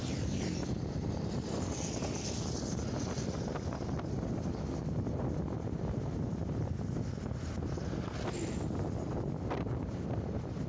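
Steady wind rush buffeting the microphone of a moving motorcycle, with the bike's engine and road noise underneath.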